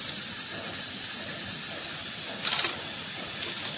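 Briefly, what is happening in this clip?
Gas-oxygen burner flames of an ampoule sealing machine, preheat and drawing burners, hissing steadily as jets tuned to burn with force. A few sharp clicks break through.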